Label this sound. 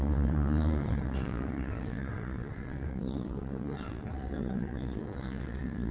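bird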